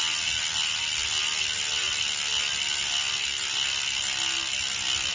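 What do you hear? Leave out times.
Hope Pro 4 Boost rear hub freewheeling: the freehub's four pawls clicking over its 44-point ratchet ring in a loud, rapid buzz.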